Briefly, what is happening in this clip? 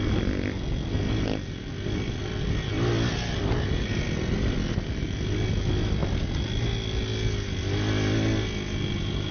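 Honda four-stroke single-cylinder dirt bike engine under way, revving up and down through the gears, heard up close from the rider's helmet.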